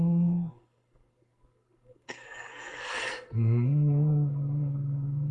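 A man humming long, steady held notes, with a loud breath drawn in between them about halfway through; the second note steps up in pitch shortly after it starts.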